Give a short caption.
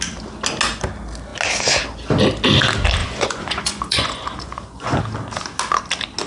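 Children eating chocolate-coated Magnum ice cream bars: irregular wet mouth sounds of licking, biting and chewing, with sharp little clicks and smacks scattered unevenly throughout.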